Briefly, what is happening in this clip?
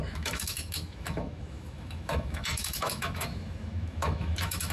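Click-type torque wrench ratcheting on an air bag bracket bolt through a socket and universal joint.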